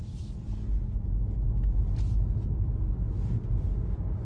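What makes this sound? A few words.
car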